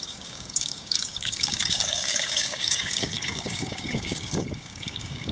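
Water poured from a stainless steel container into a stainless steel billy can holding a coffee-filter pouch, splashing and trickling as the can fills; the pour starts about a second in. Wind buffets the microphone underneath.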